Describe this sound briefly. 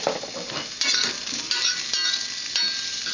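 Crosnes sizzling and spitting in hot coconut oil in a stainless steel frying pan, with scattered pops.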